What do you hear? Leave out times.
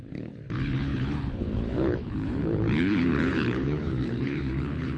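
Dirt bike engines revving hard and dropping off again and again as the bikes ride by, the pitch climbing and falling with each throttle change and gear shift. The sound swells and fades several times as riders come past.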